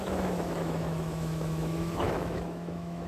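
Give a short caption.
Mercury outboard jet motor on a jon boat running hard through rapids.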